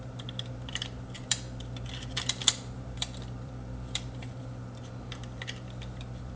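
Irregular small plastic clicks and taps as the snap tabs of a LiftMaster 888LM wall keypad's plastic housing are worked with fingers and a metal pick to release the circuit board. The sharpest clicks come about one and a half and two and a half seconds in.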